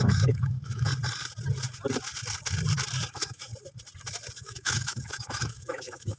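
Plastic shopping bags rustling and crinkling as goods are handled and packed at a store counter, with irregular clicks and scrapes.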